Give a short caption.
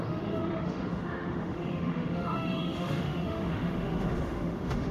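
Tokyu 8500 series electric train arriving at an underground platform: a rumble that swells as it comes in.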